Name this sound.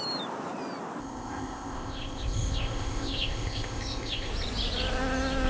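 bee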